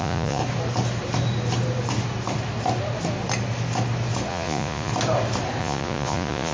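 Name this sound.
knife chopping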